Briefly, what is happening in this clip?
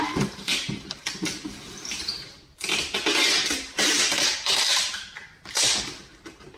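Cardboard boxes and plastic packaging being handled and packed.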